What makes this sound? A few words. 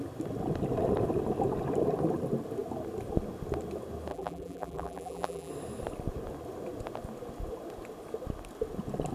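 scuba bubbles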